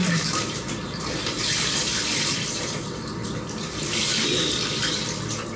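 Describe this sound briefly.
Water pouring and splashing from soaked clothes as they are lifted out of a plastic basin and wrung and squeezed by hand, the water running back into the basin in repeated surges.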